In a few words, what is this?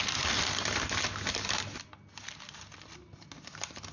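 newspaper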